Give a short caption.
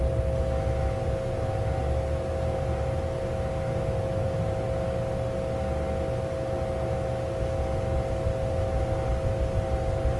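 Steady machine hum of several held tones, like commercial kitchen equipment running, with soft scraping of a knife blade being stroked across a wet whetstone beneath it.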